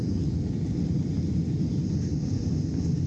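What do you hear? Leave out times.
Jet airliner cabin noise heard from a window seat in flight: a steady, even rumble of the engines and rushing air, with a faint hiss above it.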